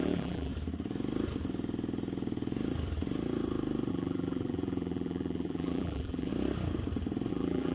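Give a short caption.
Xmoto 250 pit bike's four-stroke single-cylinder engine running, the throttle blipped again and again so the revs rise and fall.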